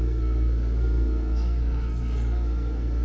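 Steady low hum of a home oxygen concentrator's compressor running, with a faint hiss above it.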